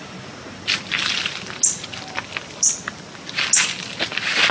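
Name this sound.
cardinal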